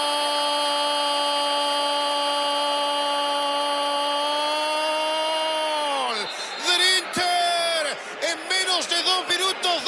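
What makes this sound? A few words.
commentator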